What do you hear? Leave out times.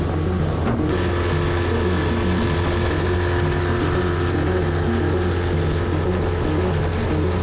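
Outboard motor of a small inflatable boat running steadily under way, with wind on the microphone.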